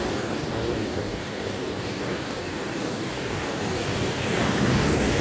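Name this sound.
sea waves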